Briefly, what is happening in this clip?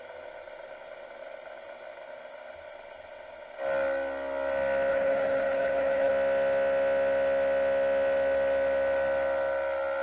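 CNC mill spindle running with flood coolant spraying.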